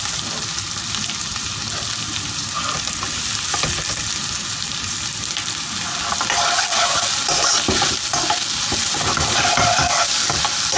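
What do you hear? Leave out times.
Chopped onion, red pepper and garlic sizzling in a hot wok while a metal ladle stirs and scrapes them, with sharp clinks of the ladle against the pan.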